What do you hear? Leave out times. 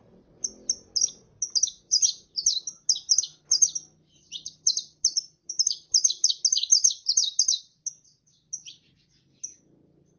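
Saffron finches singing and calling.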